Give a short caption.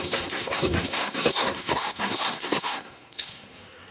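A stone batta rubbed and rolled back and forth on a sil grinding slab, grinding roasted flaxseed and coriander leaves into a chutney paste.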